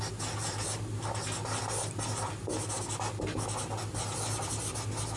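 Handwriting: a pen scratching across a writing surface in short strokes, with a couple of sharper taps about three seconds in, over a steady low hum.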